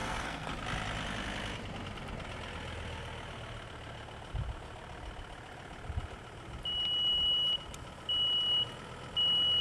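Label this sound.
tractor engine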